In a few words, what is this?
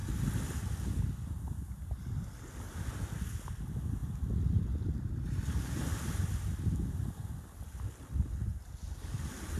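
wind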